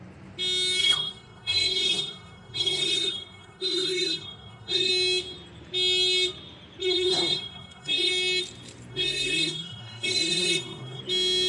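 A car alarm sounding the horn in eleven even honks, about one a second, then it stops. Low traffic rumble runs underneath.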